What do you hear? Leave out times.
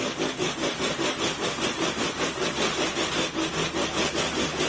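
Dog treadmill (slatmill) running under a trotting dog: a loud, steady rattling rumble of the slatted belt with a quick, regular beat.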